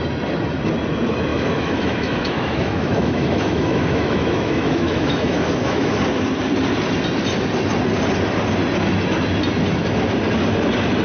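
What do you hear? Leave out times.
Freight cars of a long mixed freight train rolling past at speed as the train accelerates, the wheels clacking over the rail joints.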